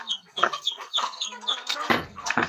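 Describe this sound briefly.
Chickens clucking, with many short, high calls repeated throughout.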